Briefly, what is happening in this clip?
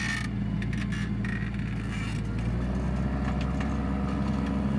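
New Holland T7070's 6.7-litre NEF six-cylinder diesel, tuned for extra boost, running through an open exhaust pipe. It holds a steady engine speed.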